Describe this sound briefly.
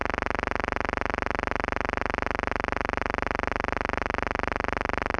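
A steady, unchanging buzzing hum with many overtones.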